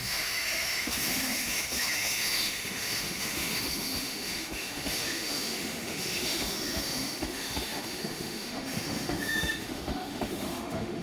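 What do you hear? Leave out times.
Steam tank engine and its passenger coaches passing close by on the rails.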